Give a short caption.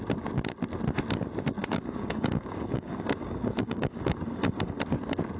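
DF velomobile rolling at speed on an asphalt road: a steady rumble and hiss of tyres and body noise, with frequent sharp clicks and knocks throughout.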